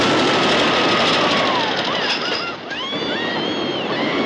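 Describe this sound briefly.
Roller coaster riders screaming in long, high, wavering cries over the continuous rattling rumble of the coaster cars running on the track.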